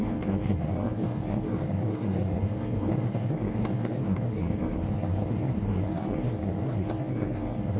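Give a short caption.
Airliner cabin noise on final approach: a steady, loud rush of the wing-mounted jet engine and airflow, heard from a window seat over the wing.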